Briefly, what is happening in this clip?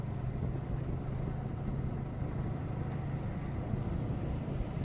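Motorcycle engine running at a steady riding speed, a constant low hum with wind and road noise, heard on board the moving bike.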